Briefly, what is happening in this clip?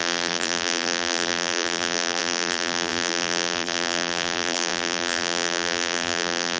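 Steady hiss of running industrial food-frying equipment.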